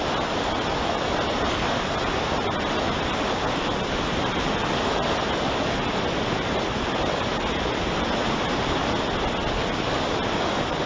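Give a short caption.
Steady, loud rushing noise picked up by an RC plane's onboard camera microphone in flight, the airflow over the airframe and microphone blending into an even roar with no distinct tone.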